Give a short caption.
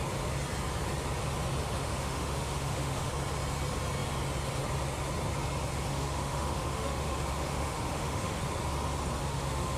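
Shark ultralight aircraft's engine and propeller running steadily at low power with airflow hiss, heard inside the cockpit on approach to a grass strip.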